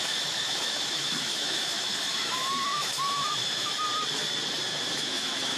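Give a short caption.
Forest ambience: a steady high insect drone.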